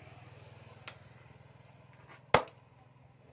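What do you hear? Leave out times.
Hand hammer striking a steel punch held in tongs against a steel axe head, stamping a decorative dotted pattern.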